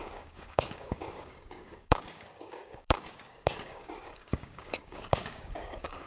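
Semi-automatic pistol shots fired at uneven intervals during a timed shooting stage, sharp cracks with the two loudest about a second apart near the middle, and movement noise between them.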